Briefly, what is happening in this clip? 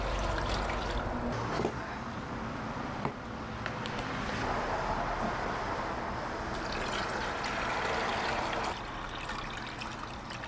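Water poured from a stainless steel bowl into a divided steel tteokbokki pan, splashing as it fills, and later brown broth streaming into the pan, with a few metal clinks along the way.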